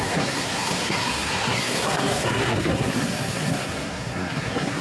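Streetcar running on the street track, with a steady rumble of wheels on rail and scattered clicks, loudest about two seconds in.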